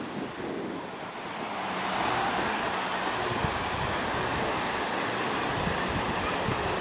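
Lake Michigan surf breaking on a sand beach: a steady rushing wash that grows louder about one and a half seconds in, with wind buffeting the microphone.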